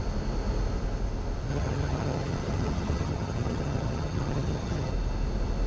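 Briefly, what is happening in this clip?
Cessna 172 single-engine piston airplane's engine and propeller running steadily with air rushing past on final approach, heard from inside the cabin.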